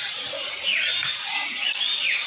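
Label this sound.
bird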